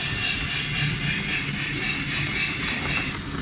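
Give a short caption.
Small electric motors of battery-powered wooden toy trains whirring steadily.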